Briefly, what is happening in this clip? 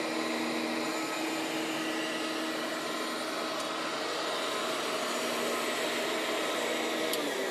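The motor of a Clarke CarpetMaster 576A industrial carpet cleaner running with a steady whine.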